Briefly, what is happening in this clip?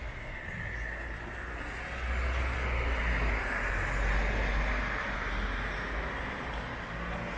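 Road traffic on a city street.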